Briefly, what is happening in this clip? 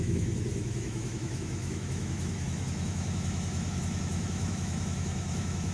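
1969 Chevrolet Corvette's V8 engine running steadily at idle.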